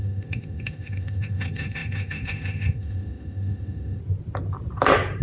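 A steel hex nut spun down the threads of a steel rod: a quick run of light, ringing metallic ticks for a couple of seconds. About four and a half seconds in comes one sharp, loud metal clack that rings briefly.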